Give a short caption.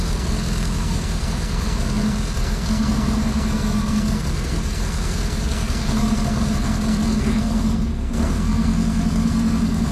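Turbocharged Ford Zetec four-cylinder engine in a Mk1 Fiesta idling steadily.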